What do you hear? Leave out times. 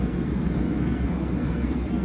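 M7 electric train coming to a stop.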